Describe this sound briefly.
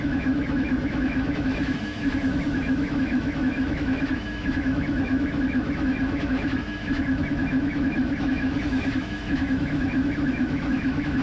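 Creality K1C CoreXY 3D printer printing at high speed: the motors whine as the print head sweeps back and forth, with the fans running.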